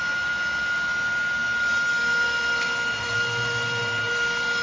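AccTek AKM1325 CNC wood router running and cutting a wood panel: a steady high spindle whine over a constant hiss, with a low hum that swells for about a second midway.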